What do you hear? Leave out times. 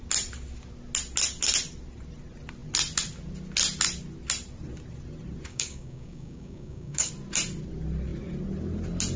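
Bosch GSB 120-LI drill/driver's torque-setting collar turned by hand, its detents giving about fifteen sharp clicks at an irregular pace, some singly and some in quick runs of two to four.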